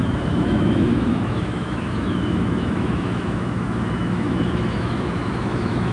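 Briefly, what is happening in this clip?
Outdoor ambience beside a rail line.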